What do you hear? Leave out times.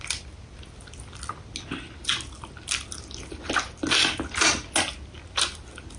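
Close-up chewing and biting of braised chicken adobo eaten by hand.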